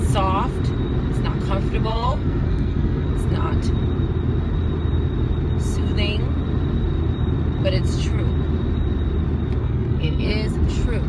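Steady road and engine rumble inside a moving car's cabin, with a few short snatches of a woman's voice.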